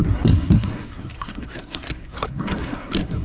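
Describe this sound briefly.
Water lapping and splashing around a small fishing boat, with irregular knocks and handling noises on the boat.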